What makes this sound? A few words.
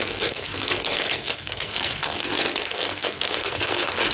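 packaging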